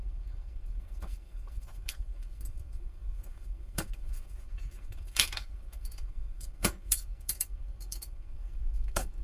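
Scattered metallic clinks and knocks as a VW Beetle front axle beam and hand tools are handled on a steel table. The loudest knock is about five and a half seconds in, over a steady low hum.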